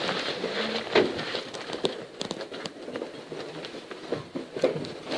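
Rustling and irregular small clicks of a handheld camera being handled and swung around.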